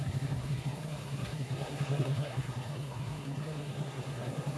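Motorcycle engine idling close by, a steady low pulsing hum, over general street noise.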